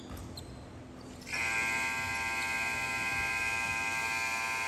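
Gym scoreboard buzzer sounding one long, steady blast of about four seconds, starting one and a half seconds in: the end-of-period buzzer as the game clock runs out.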